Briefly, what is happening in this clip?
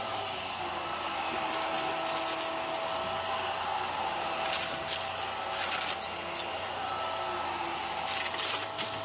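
Hart stick vacuum running steadily with a whine from its motor, as confetti, sequins and balloon bits click and rattle up through the nozzle into the clear dust bin.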